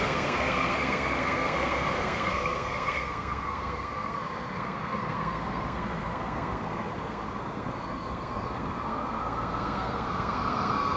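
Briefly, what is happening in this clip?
A Tokaido Shinkansen bullet train passing at moderate speed, about 110–160 km/h: a rush of wheel and air noise with a high steady whine.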